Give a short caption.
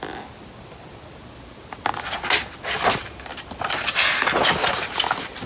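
A picture book's page being turned by hand.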